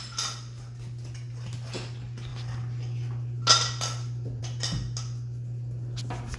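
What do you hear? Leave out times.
A metal spoon clattering and scraping on a ceramic tile floor as Chihuahua puppies push it around.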